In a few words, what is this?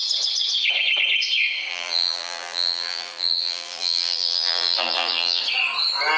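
cattle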